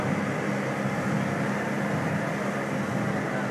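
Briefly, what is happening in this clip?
Steady din of a dense crowd and street noise, with a constant low hum underneath and no distinct events.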